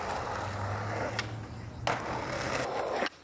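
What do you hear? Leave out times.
Skateboard wheels rolling on concrete, broken by several sharp clacks of the board popping and landing.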